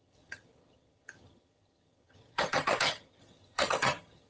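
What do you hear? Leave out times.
Hard plastic eyeshadow palette case clicking and rattling in quick runs as fingers pry and work at its stuck lid.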